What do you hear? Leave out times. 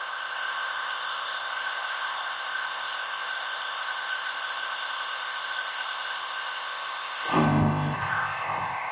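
Forward heat gun blowing hot air at close range: a steady whine of its fan motor over a hiss of rushing air.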